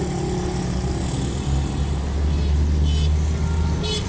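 A road vehicle's engine running close by: a low rumble that swells to its loudest about two to four seconds in. A few brief high hisses come near the end.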